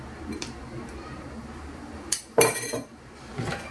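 A metal spoon clinking and scraping against a ceramic dish and a glass mixing bowl as yogurt is spooned into cake batter, with one louder ringing clink about two-thirds of the way through.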